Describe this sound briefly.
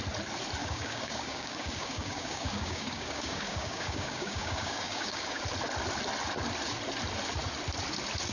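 Shallow stream running over rocks: a steady rush and trickle of water.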